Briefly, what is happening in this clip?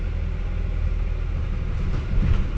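Volvo B5LH hybrid double-decker bus on the move, heard from inside the passenger cabin.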